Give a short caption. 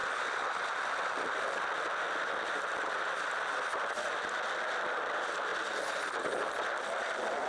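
Wind and tyre noise from a camera on a mountain bike's handlebars riding a gravel track, sped up by fast-forwarding into a dense, steady crackling hiss.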